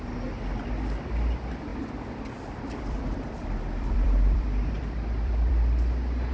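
Outdoor city ambience: a steady low rumble and hiss, growing louder about three and a half seconds in.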